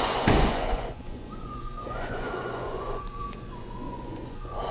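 Heavy, Bane-style breathing through a half-face respirator: one loud breath at the start, then quieter breaths. A thin whistling tone steps slowly down in pitch through the rest.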